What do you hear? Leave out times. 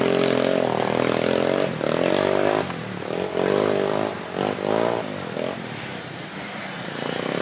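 Enduro dirt-bike engines running at high revs as the bikes ride through a shallow stream, with water splashing around the wheels.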